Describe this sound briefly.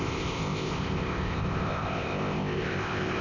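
Taiwan Railway electric commuter train pulling away from the platform: a steady electric hum and running noise.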